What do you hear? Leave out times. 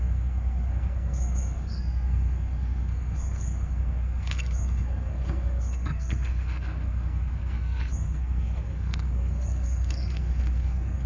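Outdoor ambience.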